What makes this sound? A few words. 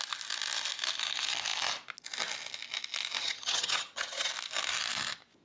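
knife cutting food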